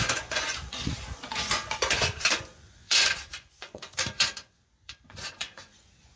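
Small hard clicks, clatters and scraping strokes, like drawing tools being handled and set down on a hard surface. They are busiest in the first half, with the loudest clack about three seconds in, then thin out to a few faint ticks.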